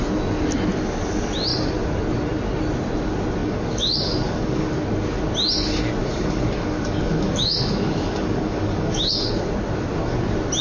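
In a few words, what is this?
songbird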